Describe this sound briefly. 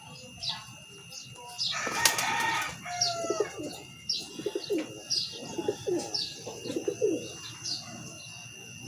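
Pigeons cooing over and over.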